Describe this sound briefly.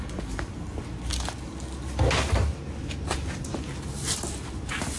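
Broom bristles sweeping dry leaves across a concrete porch.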